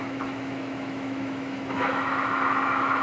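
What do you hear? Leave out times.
Radial arm drill running with a steady hum, a couple of lever clicks.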